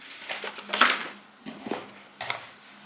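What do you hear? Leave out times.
Empty skincare bottles being picked up and put away: a few separate knocks and clinks.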